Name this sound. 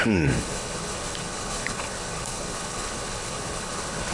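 throat clearing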